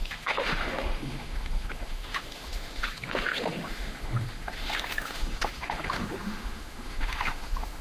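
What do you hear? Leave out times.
Canoe being paddled.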